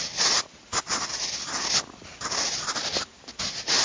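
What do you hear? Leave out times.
Staedtler Mars Lumograph Jumbo 8B soft graphite pencil scratching quietly across notebook paper while writing Korean cursive letters.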